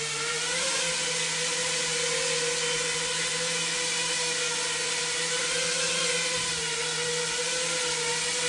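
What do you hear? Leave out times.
FPV quadcopter's four brushless motors and three-blade propellers whining steadily in a low hover.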